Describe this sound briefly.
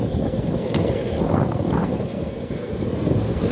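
Skateboard wheels rolling over rough asphalt with a steady rumble, mixed with wind buffeting the phone's microphone, and occasional sharp clicks.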